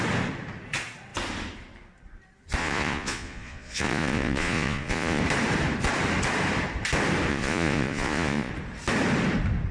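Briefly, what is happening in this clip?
A batteria of firecrackers laid along the ground going off in a rapid, dense string of loud bangs.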